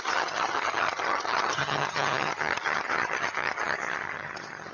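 Audience applauding: dense clapping from many hands that fades away over the last second or so.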